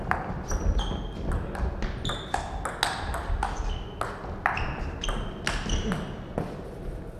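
Table tennis rally: the ball clicking off the paddles and pinging on the table in quick alternation, a few hits a second, for about seven seconds, then stopping as the point ends.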